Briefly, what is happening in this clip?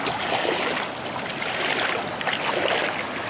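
River water flowing steadily.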